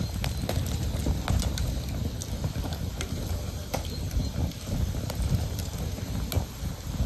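Open wood fire crackling under roasting bacon: a few scattered sharp pops over a low steady rumble.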